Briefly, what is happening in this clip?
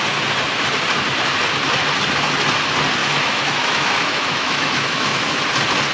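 H0-scale model train running on the layout's track.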